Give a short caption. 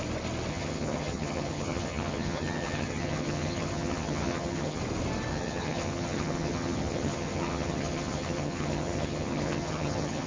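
Tractor-driven corn thresher running steadily as ears of corn, husks and all, are fed into it: a continuous dense mechanical din of the threshing drum shelling the cobs, with a high hiss, over the tractor's engine hum.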